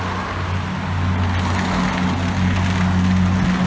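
A motor running with a steady low hum that grows a little louder in the second half.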